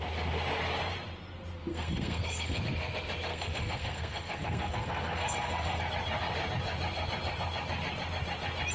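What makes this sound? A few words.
construction machinery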